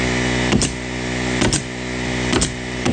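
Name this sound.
nail gun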